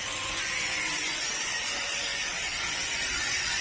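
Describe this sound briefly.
Handheld electric angle grinder cutting metal: a loud, steady grinding whine that starts abruptly.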